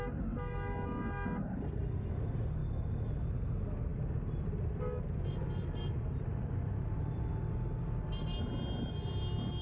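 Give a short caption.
City traffic with horns honking.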